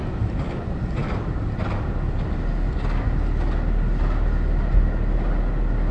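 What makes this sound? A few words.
horse hooves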